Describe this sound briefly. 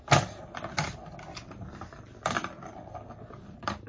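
Plastic balls rolling and rattling around the track of a circular plastic cat toy as a cat bats at them. Sharp clacks come at irregular intervals.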